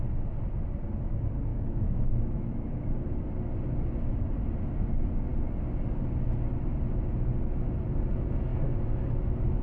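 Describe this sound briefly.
Car cabin noise from a moving car.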